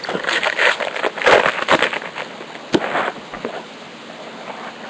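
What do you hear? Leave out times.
Bowman Chrome baseball cards handled and flipped one by one.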